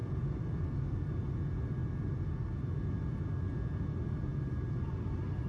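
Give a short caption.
Steady cabin noise aboard a Boeing 757-200 airliner: a low, even rumble of engines and airflow with a thin, constant high whine, unchanging throughout.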